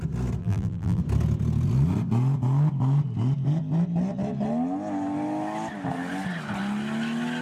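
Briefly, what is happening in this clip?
Nissan Skyline engines revving hard while drifting.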